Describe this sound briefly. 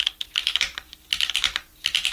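Steady typing on a Matrix Lab 8XV 2.0 Add tenkeyless mechanical keyboard with lubed, well broken-in Cherry MX Black Hyperglide linear switches, an aluminium top-mount plate and GMK keycaps: a dense stream of keystroke clacks with a few brief pauses.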